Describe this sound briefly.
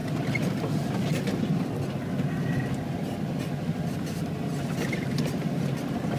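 Ford Bronco's engine running steadily under load as it climbs a rough dirt trail, heard from inside the cab. Scattered clicks and rattles from the truck jolting over the ruts.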